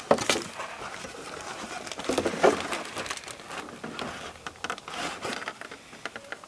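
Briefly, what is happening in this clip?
Cardboard model-kit boxes handled and shuffled by hand: irregular rustling, sliding and light knocks and taps.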